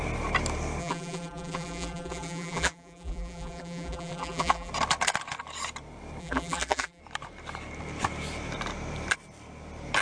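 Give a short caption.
2017 Carrier Comfort heat pump outdoor unit humming steadily in a dry defrost cycle, compressor running with the outdoor fan stopped.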